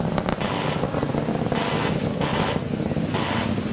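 Steady low rumble of an Atlas V rocket in powered ascent through maximum dynamic pressure, with short bursts of radio hiss from an open launch-control channel coming and going about five times.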